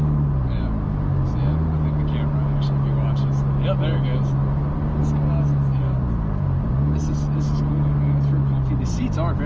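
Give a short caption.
Nissan 350Z's 3.5-litre V6 heard from inside the cabin under way, a steady engine note that climbs slowly with speed.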